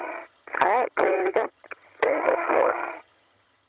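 Spacewalk radio chatter: clipped, thin voices over the air-to-ground radio link, a few short phrases that break off about three seconds in, followed by near silence.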